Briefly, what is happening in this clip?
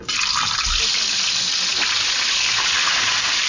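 Fish dropped into hot cooking oil.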